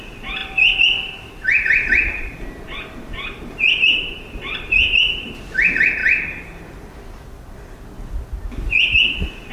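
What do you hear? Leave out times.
Recorded bird chirps of a Japanese train station's stair-guide sound for vision-impaired travellers, the audible cue that marks where the stairs are.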